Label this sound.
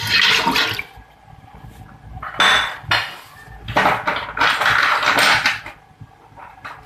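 pot and water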